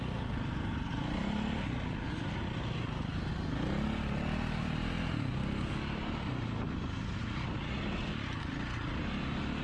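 2004 KTM 450 EXC dirt bike's four-stroke single-cylinder engine under way, revving up and down as the throttle is worked, its pitch rising and falling again and again.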